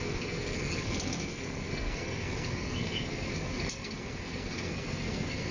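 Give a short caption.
Steady running noise heard from inside a road vehicle on the move: engine, tyres and wind together, a constant low rumble with no breaks.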